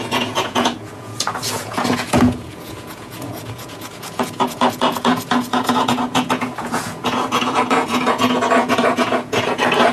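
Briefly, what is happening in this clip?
Large tailor's scissors snipping through pattern paper along a pencilled cutting line: a dense run of crisp cuts with paper rustling.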